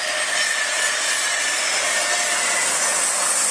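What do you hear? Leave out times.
DB class 120 electric locomotive with an Intercity train passing close by: a steady loud rush of wheels on rail.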